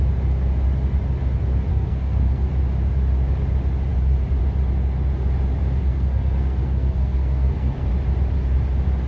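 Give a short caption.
Steady low rumble of a heavy vehicle's engine and tyres, heard from inside the cab while cruising at motorway speed.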